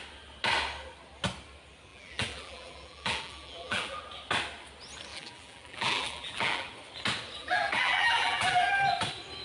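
Repeated chopping blows, about eleven sharp strikes a little under a second apart with a short pause midway. A rooster crows in the background near the end.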